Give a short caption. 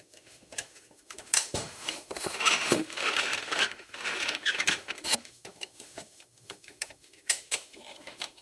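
Plastic toy garbage truck being handled.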